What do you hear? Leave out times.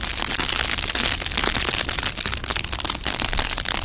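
Sleet (ice pellets) coming down and ticking on snow-covered ground: a steady crackling hiss full of scattered sharp clicks.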